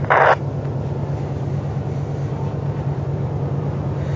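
A steady low engine drone, with a brief loud burst of noise about a third of a second in.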